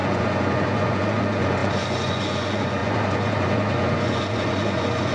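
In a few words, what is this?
metal lathe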